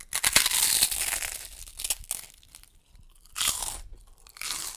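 Crunching bites and chewing of a muri moa, a ball of puffed rice bound with jaggery. A long, loud crunch comes with the first bite, then several shorter crunches as it is chewed.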